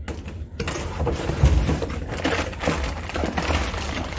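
Cardboard box flaps being opened and a plastic-bagged part pulled out, the plastic bag crinkling and rustling in a dense crackle that starts about a second in.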